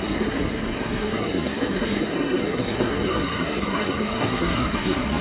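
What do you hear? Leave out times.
Loaded ballast cars of a freight train rolling past on the rails: a steady rumble of steel wheels with a few faint wheel squeals.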